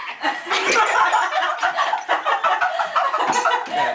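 Two teenage girls laughing hard together in quick, choppy bursts of giggles.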